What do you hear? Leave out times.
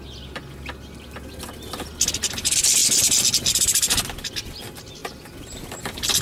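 European goldfinch singing: several long bouts of rapid, high twittering.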